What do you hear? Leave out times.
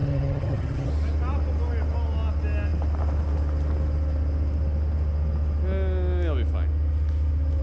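John Deere 326D skid steer's diesel engine running steadily.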